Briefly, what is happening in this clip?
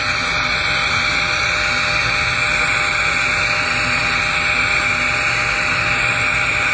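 TIG welding arc on a 2-inch carbon-steel pipe coupon, a steady even hiss during a cap pass.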